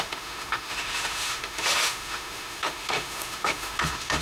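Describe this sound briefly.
Irregular clinks, taps and scrapes of hand tools working hard building materials such as tiles and fittings.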